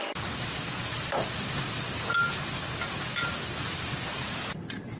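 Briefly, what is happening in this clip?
Power-tool work on a diesel engine's crankshaft: a few short bursts from an impact wrench on the crankshaft nut.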